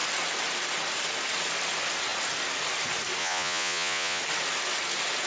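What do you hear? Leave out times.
Steady, even rushing water noise, with a few faint clicks.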